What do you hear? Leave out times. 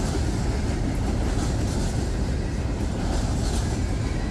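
Freight train of flatcars carrying trash containers rolling past close by: a steady, heavy rumble of steel wheels on rail, with many clicks as the wheels pass over rail joints.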